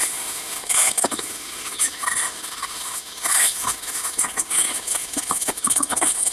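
Leather knife sheath being handled and pressed by hand: faint, irregular scraping, rubbing and light taps.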